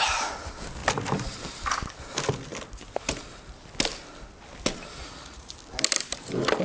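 An axe chopping into a wooden stump: a series of sharp knocks, one every half second to second, with split pieces and sticks clattering onto concrete.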